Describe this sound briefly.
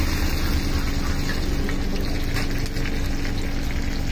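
Oil sizzling in an iron kadhai over a wood fire as food fries, with a metal slotted spoon scraping and tapping the pan now and then.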